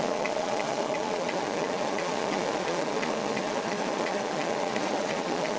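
Mathews Company tower grain dryer running while drying corn: a steady rushing machine noise with a light, regular tick about three times a second.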